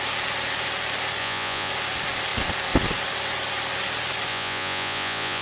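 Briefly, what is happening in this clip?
Steady hiss of a Cessna's intercom feed with its voice-activated headset mics closed.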